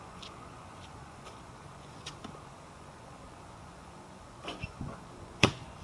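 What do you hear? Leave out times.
A basketball bouncing on pavement: a few sharp, irregularly spaced thuds.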